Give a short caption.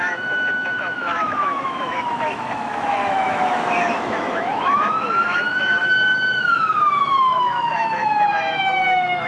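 Fire engine siren on a slow wail: each cycle climbs quickly to a high pitch, holds briefly.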